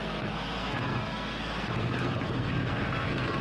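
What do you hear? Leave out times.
Kioti compact tractor's diesel engine running steadily while its front loader pushes a small wooden shed.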